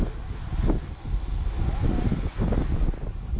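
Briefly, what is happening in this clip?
Wind buffeting the microphone of a bicycle-mounted action camera while riding, mixed with tyre and road rumble: a loud, fluttering low rumble.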